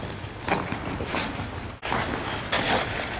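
Figure skate blades on ice: several short scrapes as the skater pushes off, over steady rink noise, with a brief break in the sound about halfway through.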